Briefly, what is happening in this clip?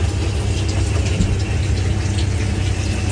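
Fishing boat's engine running with a steady low hum.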